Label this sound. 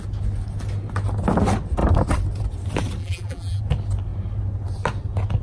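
plastic wrap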